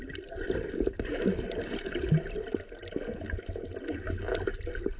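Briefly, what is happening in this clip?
Muffled underwater sound picked up by a GoPro in its waterproof housing: water churning and gurgling, with many scattered sharp clicks.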